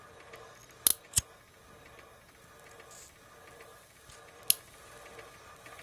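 Metal cigarette lighter being handled and struck: two sharp clicks close together about a second in, and another a little before the fifth second, over a faint steady hum.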